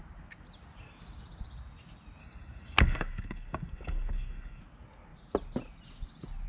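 An axe blow splits a piece of maple firewood on the chopping block about three seconds in, followed by a few lighter clatters as the split pieces fall. A little later, a couple of short wooden knocks as split pieces are picked up and set back on the block.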